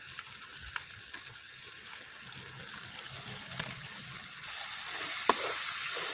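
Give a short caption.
Duck pieces frying in an aluminium karahi over a wood fire.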